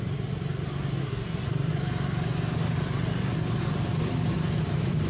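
Steady low drone of a running motor vehicle engine, slowly growing louder.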